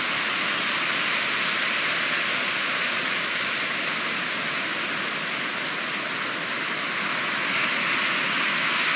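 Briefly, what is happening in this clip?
Surf on a flat sandy beach: a steady hiss of small waves breaking and shallow water washing over the sand, swelling a little as each wave comes in.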